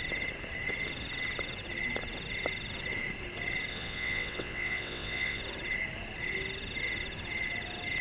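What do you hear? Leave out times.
Night chorus of crickets and other insects: several steady, evenly pulsing calls at different pitches.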